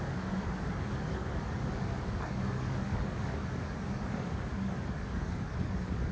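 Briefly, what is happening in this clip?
Steady low hum and rumble of an SMRT R151 electric train beside the platform, over station background noise.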